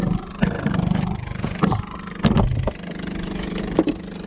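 Small fishing boat's engine running steadily, with several sharp knocks and clicks from handling on board.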